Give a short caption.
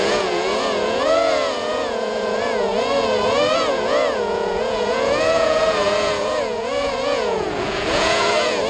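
FPV racing quadcopter's electric motors and propellers whining. The pitch swings up and down quickly and constantly as the throttle changes through the turns.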